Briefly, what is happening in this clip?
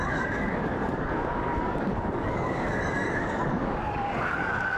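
Electric go-kart motor whining from on board, its pitch sinking and climbing again with the kart's speed through the laps, over a steady chassis and tyre rumble. Short tyre squeals come again and again as the kart slides through the corners.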